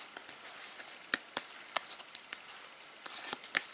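Stack of Topps Match Attax trading cards being flicked through by hand, one card slid behind the next: soft slides and light clicks of card against card at uneven moments, with the sharpest ticks in the second half.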